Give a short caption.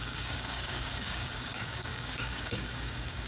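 Bajiye fritters deep-frying in hot oil in a steel pot: a steady sizzle that swells several times as fresh batter goes in. Scattered sharp clicks come from the metal spoon against the pot.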